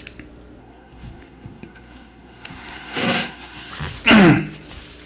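A person's breath sounds close to the microphone: a loud rushing breath about three seconds in, then a voiced exhale that slides down steeply in pitch.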